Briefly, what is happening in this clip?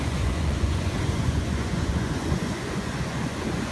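Wind buffeting the microphone over the steady rush of waves and churned water, recorded aboard a boat running fast through choppy sea.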